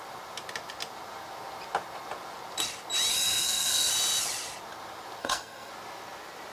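A DeWalt cordless drill/driver runs for about a second and a half, spinning up to a steady whine and then winding down, as it backs out a screw holding the scroll saw arm's plastic cover. Light handling clicks come before it, and a sharp knock, the loudest sound, follows about a second after it stops.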